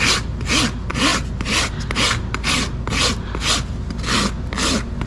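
Farrier's hoof rasp filing a horse's hoof during a trim: steady, even rasping strokes, about three a second.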